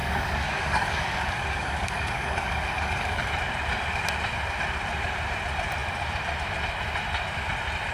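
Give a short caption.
Class 205 'Thumper' diesel-electric multiple unit passing, its English Electric four-cylinder diesel engine running with a steady low throb under the noise of the train on the rails.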